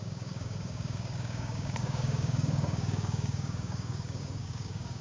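A motorcycle engine passing by, swelling to its loudest midway and then fading away, over a steady high drone of insects.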